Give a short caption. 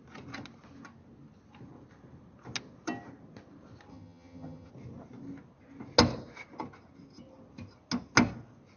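Sharp plastic and metal clicks from hands working the bulb connector and wire retaining clip inside a Peugeot 308 headlight housing: a few scattered clicks.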